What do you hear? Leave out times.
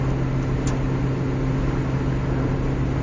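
Steady road noise inside a car's cabin while cruising on a motorway: tyre noise on the road surface and engine drone, with a strong low hum that stays level throughout.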